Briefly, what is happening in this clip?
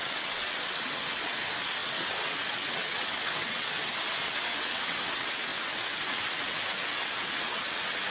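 Waterfall pouring down a rock face into a shallow pool: a steady rushing hiss of falling water.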